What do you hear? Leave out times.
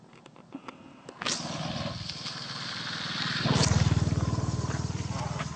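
A motor engine passing close by.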